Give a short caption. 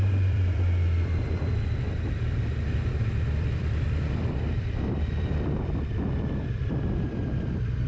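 Kawasaki Z900's inline-four engine running under the rider, with road and wind rush.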